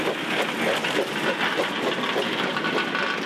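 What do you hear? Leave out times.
Small narrow-gauge steam locomotive Prince pulling away.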